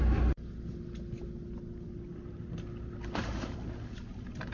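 A fishing boat's engine running with a steady low hum, which drops abruptly to a quieter hum about half a second in. There is a brief rush of noise a little past the middle and a few light clicks near the end.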